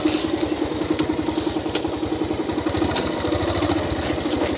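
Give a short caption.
Motorcycle engine running at a low, steady pace while the bike rides over a rough dirt track.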